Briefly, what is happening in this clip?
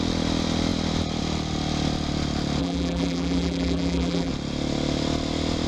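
Yamaha YZ450F single-cylinder four-stroke dirt bike engine running under way, its pitch climbing and dropping several times as the rider works the throttle and gears. A steady rush of wind runs underneath.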